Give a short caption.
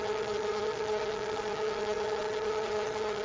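Quadcopter's brushless motors and propellers running at a steady climbing throttle: a constant hum with several pitches held level.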